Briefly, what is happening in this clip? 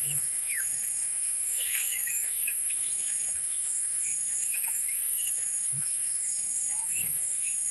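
A steady high-pitched insect drone with a rapid pulsing insect call beneath it, and scattered short chirps of small birds throughout. The elephant itself is not heard.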